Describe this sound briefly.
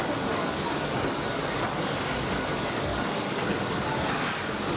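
Ghost-train car running along its rail track through the dark ride, a steady loud noise of wheels on the track.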